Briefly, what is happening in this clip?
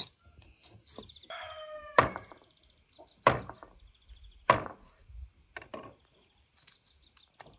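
Large chef's knife chopping raw meat on a wooden cutting board: a run of sharp chops at uneven intervals.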